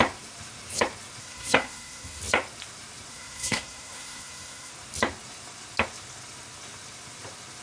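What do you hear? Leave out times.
Kitchen knife cutting a carrot on a plastic cutting board: a few separate cuts in the first part.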